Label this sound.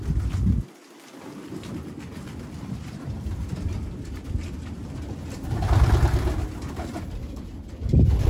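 pigeon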